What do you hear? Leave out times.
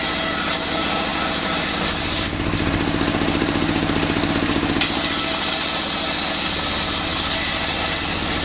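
Stationary single-cylinder diesel engine running steadily, belt-driving a circular saw bench.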